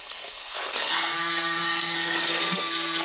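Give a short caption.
Backpack electrofishing unit buzzing with a steady low electrical hum, in two spells.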